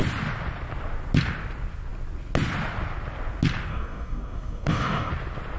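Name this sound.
firework battery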